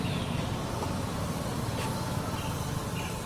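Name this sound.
vehicle engine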